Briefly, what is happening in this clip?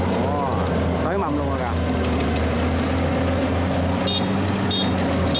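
Kubota DC70 Pro combine harvester's diesel engine running steadily under load as it harvests and crawls on tracks through soft, muddy rice paddy.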